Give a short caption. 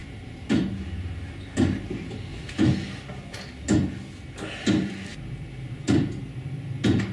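Tower clock's pendulum movement ticking.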